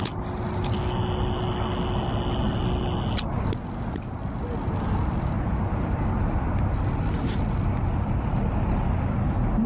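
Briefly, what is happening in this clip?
Steady low outdoor rumble.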